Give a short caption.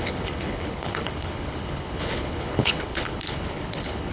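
Small plastic Lego minifigure parts being handled and fitted.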